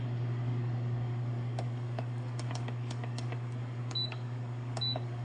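Power Pressure Cooker XL control panel beeping as its buttons are pressed to set the cooking time: two short high beeps near the end, with light clicks scattered through, over a steady low hum.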